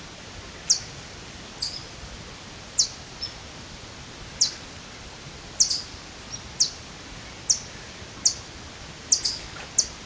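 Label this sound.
bird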